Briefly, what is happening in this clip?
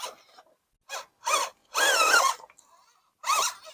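Mini RC mud truck's brushed electric motor and gearbox whining in a run of short throttle bursts, the pitch wavering up and down within each burst, with brief gaps between them.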